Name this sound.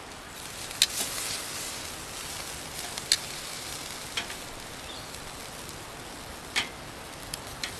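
rain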